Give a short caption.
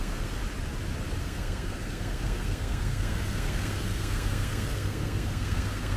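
Outdoor city ambience.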